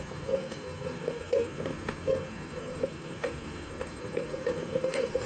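Steel hook pick working the pins inside an Ilco Den Brass pin-tumbler lock cylinder under a tension wrench, making irregular small clicks and ticks as it lifts and taps the pins. The loudest click comes about one and a half seconds in.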